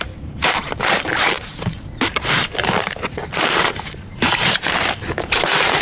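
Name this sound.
coconut husk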